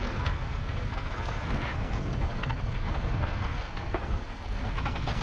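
Wind rumbling on the camera microphone of a mountain bike racing downhill, with the tyres running over rough ground and many sharp clicks and knocks from the bike.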